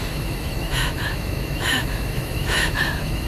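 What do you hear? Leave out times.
A woman's distressed breathing.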